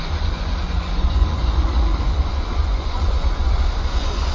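Steady low rumble of a car idling at a standstill, heard from inside its cabin, with a faint low hum for the first two seconds or so.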